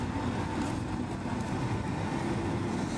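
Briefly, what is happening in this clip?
Boeing 757-200's jet engines running, a steady rumble with a constant high whine.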